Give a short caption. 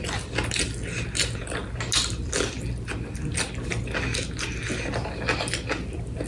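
Close-miked chewing and biting of battered fried fish with coleslaw: a steady run of wet mouth smacks and small crunches.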